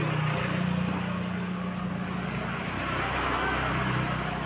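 An engine running: a steady low drone that slowly fades.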